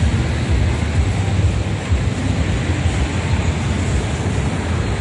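Wind buffeting the microphone of a camera carried on a moving bicycle: a steady low rumble with a hiss over it.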